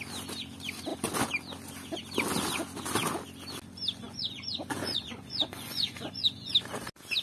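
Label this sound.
chicken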